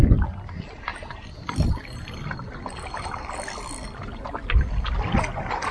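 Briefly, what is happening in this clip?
Small waves lapping and splashing against shoreline rocks, with wind knocking on the microphone in several short low thumps.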